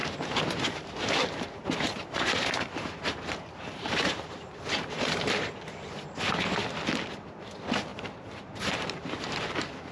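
Irregular rustling, crinkling and soft knocking of a stiff waterproof bag and its insert being handled and pushed into place.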